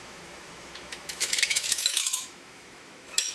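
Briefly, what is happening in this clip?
A quarter clattering through a payphone's metal coin mechanism and chute, in several bursts of metallic rattling.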